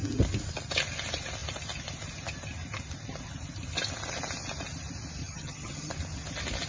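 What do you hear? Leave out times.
Wet insects sizzling in a hot aluminium wok: a steady hiss and sizzle, with a few small knocks and pops.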